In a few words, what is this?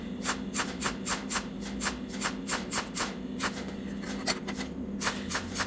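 welding arc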